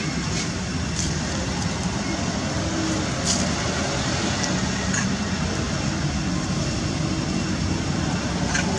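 Steady outdoor background noise, an even hiss and low rumble, with a few faint short clicks or chirps.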